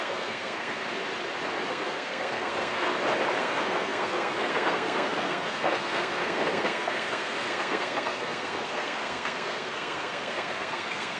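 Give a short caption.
Freight cars of a BNSF manifest train rolling past on a curve: a steady rumble and clatter of steel wheels on rail, with thin wheel squeals coming and going.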